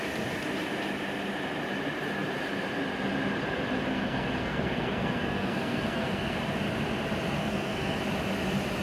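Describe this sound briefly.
W7 series Shinkansen train pulling in along the platform and slowing.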